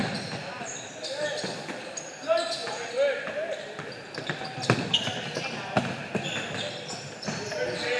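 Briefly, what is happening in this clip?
Basketball bouncing repeatedly as it is dribbled on a hardwood gym floor, with players' and onlookers' voices in a large hall.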